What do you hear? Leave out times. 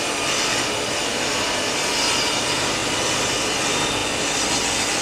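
Power saw running and cutting a test groove into a plywood offcut, the noise swelling as the blade bites.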